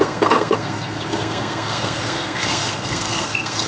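Steady low outdoor background with a few faint, short, high bird chirps about three seconds in.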